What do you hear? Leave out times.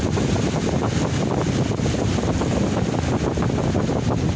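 Wind buffeting the microphone, a steady deep rumble, over small sea waves breaking and washing up the shore.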